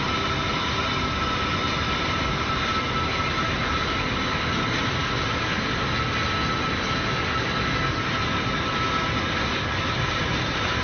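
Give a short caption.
Steady background hum and hiss with a faint, even high whine, unchanging throughout and with no distinct knocks or footsteps standing out.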